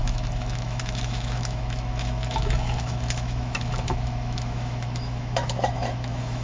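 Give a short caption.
Metal clinks and knocks of a hot sandwich maker being handled and set on a portable stove, over a steady low hum, with a few softer knocks later on.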